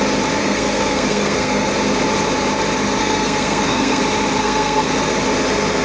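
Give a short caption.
Wheat thresher running steadily while wheat sheaves are fed into it, a constant loud mechanical drone with a steady hum.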